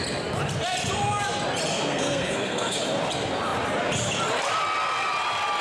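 Basketball game in a large, echoing gym: steady crowd chatter, a ball bouncing on the hardwood and short, high sneaker squeaks on the court floor.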